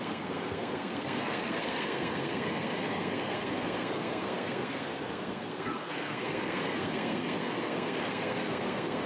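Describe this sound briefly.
Rushing water and wind buffeting the microphone.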